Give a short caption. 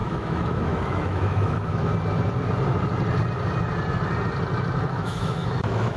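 A convoy of heavy WWII-era US Army trucks driving slowly past one after another, their engines running steadily, with the pitch shifting as each truck passes.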